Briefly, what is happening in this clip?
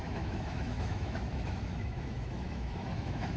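Loaded Herzog ballast hopper cars of a freight train rolling past at close range: a steady rumble of steel wheels on rail, with occasional clicks from the trucks.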